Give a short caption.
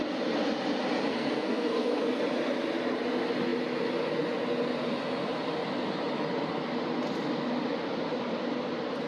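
Class 91 electric locomotive running with a steady, loud machinery drone.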